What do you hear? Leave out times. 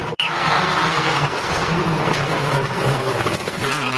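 Rally car engines screaming past at speed, one car after another, revving up and down through the gears with the pitch sweeping as each goes by. The sound breaks off abruptly a few times between passes.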